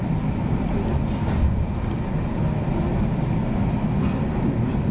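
Steady, loud rumbling noise, heaviest in the low end, with no clear beat or separate strikes.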